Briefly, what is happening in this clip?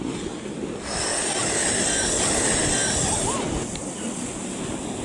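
Sea surf washing onto a sandy beach, with wind on the microphone.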